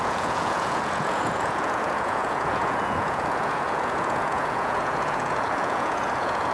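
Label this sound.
ambience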